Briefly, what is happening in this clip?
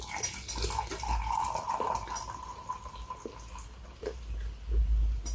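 A spoon stirring coffee in a metal canteen cup: faint liquid swishing with light clinks of the spoon against the cup.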